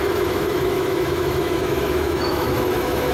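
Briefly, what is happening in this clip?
A 4-axis CNC router running steadily, its spindle and long bit carving a turning foam cylinder.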